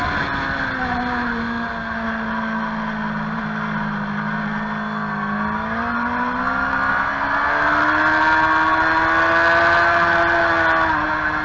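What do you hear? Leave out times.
Suzuki GSX-R 750 K6's inline-four engine on track, heard from the rider's seat: the revs fall as the bike slows into a corner, stay low through it.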